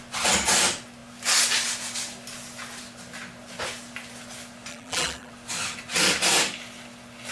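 Irregular scrapes and knocks of hand tools and fittings being worked on a water pipe at floor level among broken tile debris, loudest about half a second in and in a close pair late on, over a steady low hum.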